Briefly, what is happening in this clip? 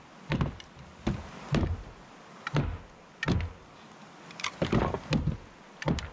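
Hatchet splitting kindling: a series of sharp, irregular wooden knocks as the hatchet and stick are struck down against a wooden deck.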